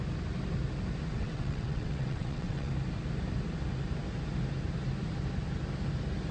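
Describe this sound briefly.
Cabin noise of a Bell 430 twin-turbine helicopter in forward flight: a steady, loud drone of engines and rotor with a low hum.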